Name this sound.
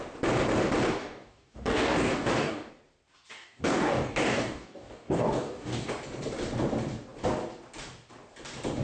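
door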